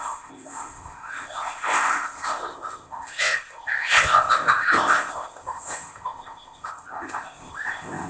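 Many ready-to-lay hens clucking and squawking together, with short overlapping calls from a crowded flock in plastic transport crates.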